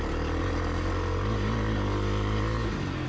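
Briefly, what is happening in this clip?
2020 Kawasaki KLX300R dirt bike's single-cylinder four-stroke engine running under way, revving up and dropping back again and again as the throttle is worked.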